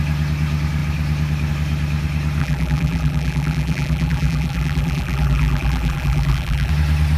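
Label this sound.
truck engine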